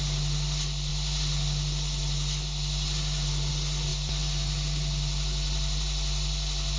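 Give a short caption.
Belt grinder running with a steady loud hiss as the wooden handle of a cleaver is sanded against the belt.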